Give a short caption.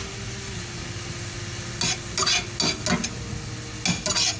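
Chopped onions and garlic sizzling in butter in a stainless steel skillet as they cook down. A metal slotted spoon stirs them, clicking and scraping against the pan in spells with short pauses between.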